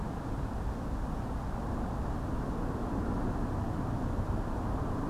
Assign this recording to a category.
Soundscapes > Nature